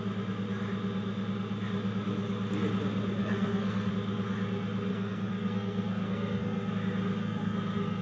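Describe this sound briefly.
Fishing boat's engine idling with a low, steady hum.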